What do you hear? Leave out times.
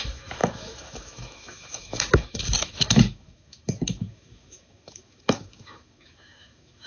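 Knocks, thunks and runs of fast clicking from an electric flying-bird cat toy as a kitten bats and grabs the bird on a wooden floor.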